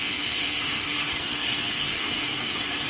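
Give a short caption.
Rotary table of a Kuraki KBT-11WDX CNC horizontal boring mill turning under power.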